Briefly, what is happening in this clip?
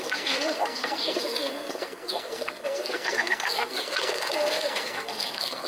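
A flock of domestic Pakistani pigeons cooing continually, with wings flapping now and then.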